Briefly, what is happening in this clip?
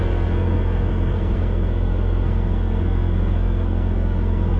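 Heavy diesel engine of a wrecker running steadily at a constant speed.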